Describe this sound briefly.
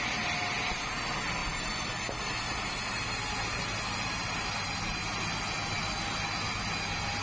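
Sawmill band saw cutting lengthwise through a squared timber, a steady hiss of blade in wood over the low hum of the machine.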